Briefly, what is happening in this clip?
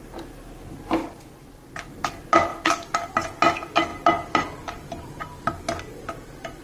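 A spoon stirring whole spices in oil in a non-stick kadai, knocking and scraping against the pan.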